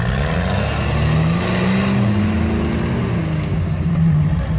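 Off-road vehicle engine revving hard under load while towing a stuck UAZ out of a bog on a tow rope. The pitch climbs over the first two seconds, then falls back.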